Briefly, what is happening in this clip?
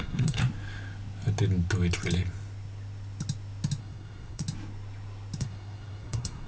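Computer mouse clicking.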